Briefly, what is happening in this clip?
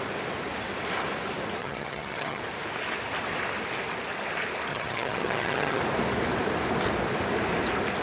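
Sea waves washing in over shoreline boulders: a steady rush of surf that swells and eases.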